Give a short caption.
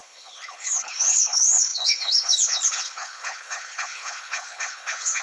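Several songbirds singing and chirping together.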